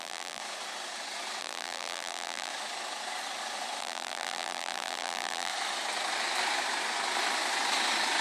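Mazda Bravo 4x4 ute's engine running steadily at idle, growing gradually louder as it is approached.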